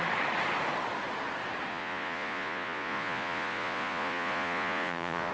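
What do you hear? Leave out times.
Street traffic.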